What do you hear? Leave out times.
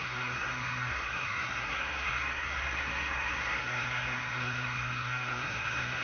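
Paramotor engine and propeller droning steadily in flight, its level dipping briefly a couple of times.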